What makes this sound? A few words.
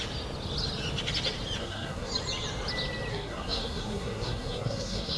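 bird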